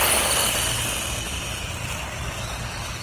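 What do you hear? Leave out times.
A 1/16-scale RC buggy with a 3300KV brushless motor driving fast over loose fine gravel: motor and drivetrain whine with tyres spraying grit.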